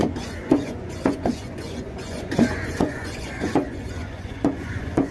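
A large fish knife chopping trevally into chunks on a wooden block: about ten sharp chops, irregularly spaced, of the blade going through fish and striking the wood.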